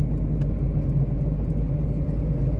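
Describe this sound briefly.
Chevrolet Del Rey's engine and road noise heard from inside the cabin while cruising at a steady speed, a constant low drone.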